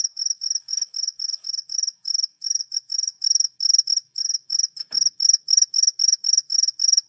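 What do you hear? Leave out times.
A cricket chirping.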